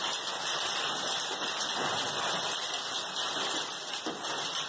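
Heavy rain from a strong storm pouring steadily, an even dense hiss.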